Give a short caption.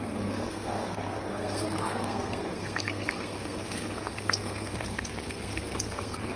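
Batter-coated bajji fritters deep-frying in hot oil.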